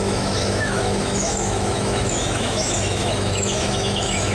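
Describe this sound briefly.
The last deep hoots of a greater coucal's calling run fade out just as it begins.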